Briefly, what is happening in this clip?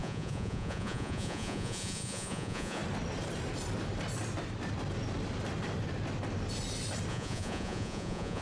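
Freight train cars rolling steadily past, their wheels clattering over the rail joints.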